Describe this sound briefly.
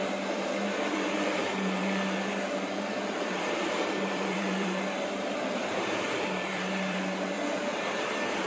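Royal upright vacuum with a cloth bag running over carpet: a steady whir from its motor and brush roll.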